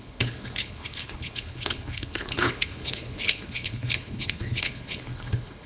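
Small screwdriver driving an M2 screw through a rubber mount into a 3D-printed micro-quad frame: a faint run of small irregular clicks and scratchy creaks.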